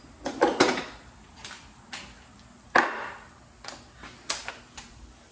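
Scattered metal clicks and knocks of a socket and tool being handled and fitted onto the outer tie rod end's nut, at uneven intervals, the loudest knock about three seconds in.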